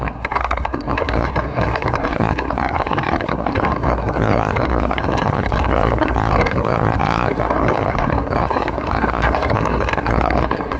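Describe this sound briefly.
Wind buffeting the microphone with a low rumble, and constant clattering rattles and knocks from a bike rolling fast over a bumpy dirt trail.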